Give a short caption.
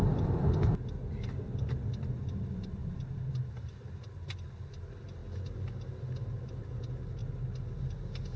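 Car road and engine noise heard from inside the moving car.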